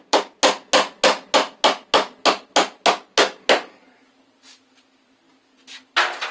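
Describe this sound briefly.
Hammer driving a cable staple to fasten a ground wire.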